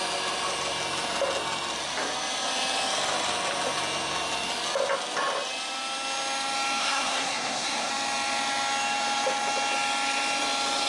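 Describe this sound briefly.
Electric citrus press motor running steadily with a whine that dips and rises in pitch as orange halves are pressed down onto the spinning reamer, with a few light knocks of handling.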